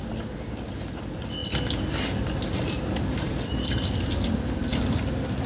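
Wet squishing of fingers working through rice mixed with dal and fish curry on a plastic plate, with a few sharp wet smacks about one and a half, three and a half and four and a half seconds in.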